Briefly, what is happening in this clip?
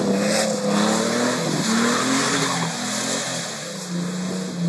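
Toyota Tacoma pickup engine revving up and down repeatedly as the truck spins donuts on snow, its pitch rising and falling over a steady rush of noise.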